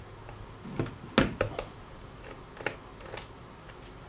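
A few short clicks and light taps of a screwdriver and fingers working small screws out of a laptop's hard-drive bay, the sharpest about one and a half seconds in.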